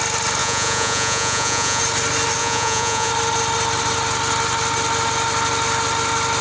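Massey Ferguson 241 DI tractor's three-cylinder diesel engine running steadily while it drives a PTO alternator that powers a submersible borewell pump. A steady whine rides on top of the engine.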